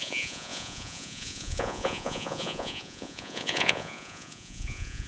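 Hard-shell clams clattering in a plastic bowl and being set down on a heated grill grate, a few short shell clicks over a steady hiss.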